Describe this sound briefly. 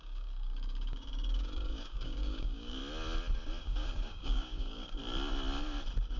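Two-stroke Beta enduro motorcycle engine revving up and down as it picks its way uphill over loose brush and rocks, with knocks and clatter from the bike and debris.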